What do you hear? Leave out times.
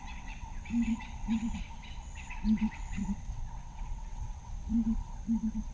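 Southern ground hornbills booming.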